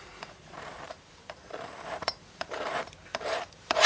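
Palette knife scraping and dabbing paint onto a canvas: a run of short scraping strokes with a few light taps, the strongest stroke near the end.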